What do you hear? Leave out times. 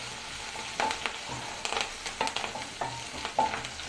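Chopped onions and curry leaves sizzling in hot ghee in a non-stick kadai, stirred with a wooden spatula that scrapes and knocks irregularly against the pan. They are being sautéed until they turn transparent.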